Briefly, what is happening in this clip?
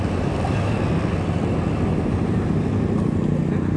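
Honda CBR250RR motorcycle engine running steadily while riding in traffic.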